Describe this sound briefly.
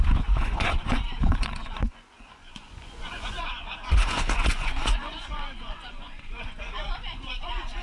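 Chatter of many people talking at once under the tent, no single voice clear, broken by several loud bumps against the microphone.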